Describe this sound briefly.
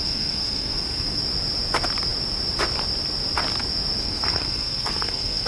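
Crickets trilling in one steady, high-pitched, unbroken note, with a few faint scattered clicks.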